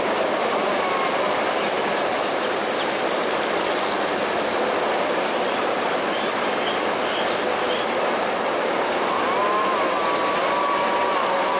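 Steady outdoor background noise. There are faint short high chirps around the middle, and a wavering tone in the last three seconds.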